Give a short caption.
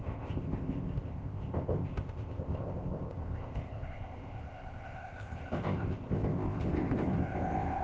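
Sotetsu electric commuter train running on the Izumino Line.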